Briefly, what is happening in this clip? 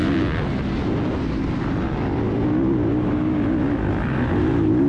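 Off-road motorcycle engines: the rider's own dirt bike revving up and down through the gears, with other dirt bikes running close around it in a crowded race start, heard from a helmet-mounted camera.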